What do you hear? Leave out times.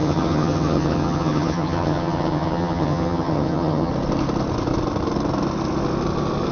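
Dual-sport dirt bike engines running, one close by at a steady idle-like note whose pitch steps up and down now and then as other bikes come up along the gravel.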